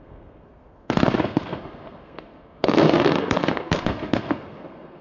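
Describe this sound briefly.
Aerial firework shells bursting overhead.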